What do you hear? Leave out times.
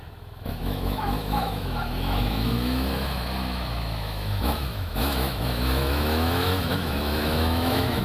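BMW F800GS parallel-twin engine accelerating hard through several gears, its pitch climbing and dropping back at each upshift, through a pipe-only exhaust.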